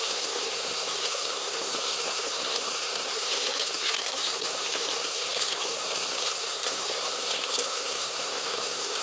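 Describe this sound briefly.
Steady outdoor hiss with scattered light clicks and rustles.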